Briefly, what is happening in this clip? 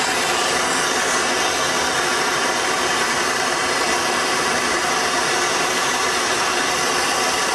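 Propane torch burning with a steady, loud hiss, melting silver for a casting.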